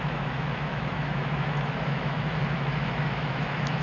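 ÖBB class 1116 Taurus electric locomotive hauling a train of tank wagons as it approaches: a steady low hum over an even running rumble.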